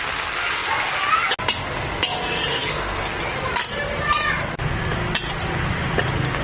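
Onion, green chillies, garlic and whole spices sizzling in hot oil in a large kadhai as they are stirred. A steady hiss carries on throughout, with a scrape or click against the pan about once a second.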